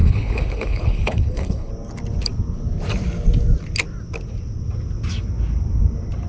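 Spinning rod and reel being cast: a short swish of line leaving the spool a little past the middle, with sharp clicks from the reel handling around it, over a low rumble of wind on the microphone.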